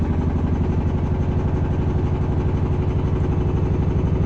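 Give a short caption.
LG F4V310SNEH direct-drive washing machine spinning its drum.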